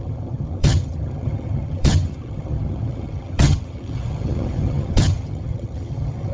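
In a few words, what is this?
impact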